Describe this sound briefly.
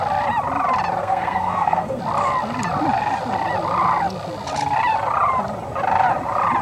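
A large flock of sandhill cranes calling, many birds at once in a dense, unbroken chorus of overlapping calls.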